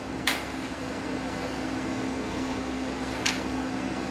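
Steady fan-like hum and hiss with a constant low drone, broken by two light clicks, about half a second in and again near the end, as the hedge trimmer's gearbox plug is worked by hand.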